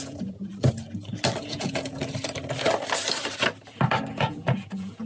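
Cardboard boxes being handled: a sliding rustle and several sharp knocks as a planner's inner box is slid out of its white outer cardboard box and set down on the table.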